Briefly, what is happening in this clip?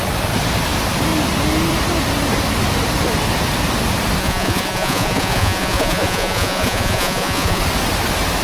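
A wide curtain waterfall pouring.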